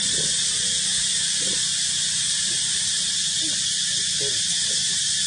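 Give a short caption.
Steady high-pitched hiss throughout, with a few short, soft calls from long-tailed macaques, a mother and her nursing infant.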